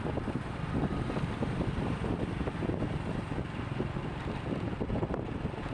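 Wind buffeting the microphone, a steady low rumble with irregular gusty flutter and no clear tone.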